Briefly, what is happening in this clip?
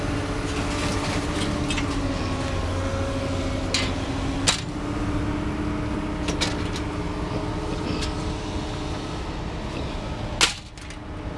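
A vehicle engine running steadily.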